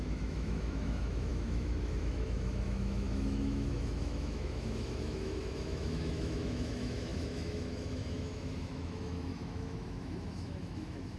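Diesel locomotive 1428 passing slowly with its engine running in a deep, throbbing beat, hauling empty container flat wagons that clatter over the rails. The engine sound fades as the locomotive moves away.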